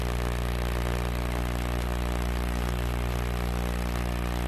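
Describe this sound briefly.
Steady electrical hum with many overtones and a faint hiss, unchanging throughout: background hum on the audio track of a silent signed recording.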